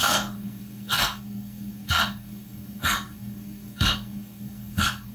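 Palms tapping the chest and lower back in a qigong lung-and-kidney tapping exercise, one short tap about every second.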